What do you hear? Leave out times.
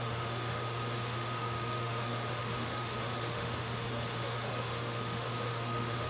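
Steady hum of a motor running, with a thin high whine and an even hiss over it.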